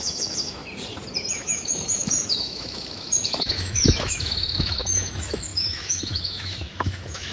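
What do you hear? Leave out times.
Forest birds singing: several rapid, high-pitched trills and chirps, one after another.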